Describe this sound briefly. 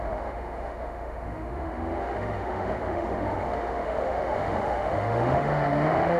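Lada Niva 4x4's four-cylinder engine revving under load as it churns through deep mud with its wheels spinning.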